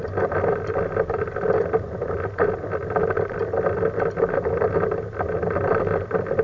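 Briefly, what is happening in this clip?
Kuschall K-Series manual wheelchair with a Freewheel front-wheel attachment rolling along an asphalt road: steady rolling noise from the wheels on the road surface.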